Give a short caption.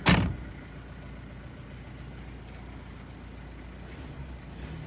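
Mazda Bongo Friendee's turbo diesel engine idling just after being started on glow plugs, a steady low rumble.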